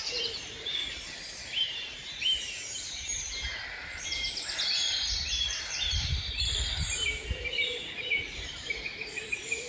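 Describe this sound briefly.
Many birds chirping and singing together in bare trees, lots of short overlapping calls, with a lower call repeating underneath.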